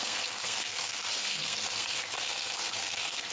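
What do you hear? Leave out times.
Chicken pieces in a cornflour-and-chilli coating deep-frying in hot oil: a steady, dense sizzle with fine crackling.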